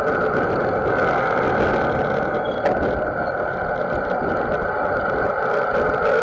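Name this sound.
wind noise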